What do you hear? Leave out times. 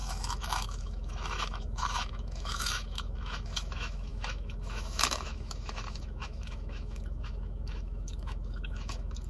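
Thick-cut, partially peeled kettle-style potato chip bitten and chewed close to the microphone.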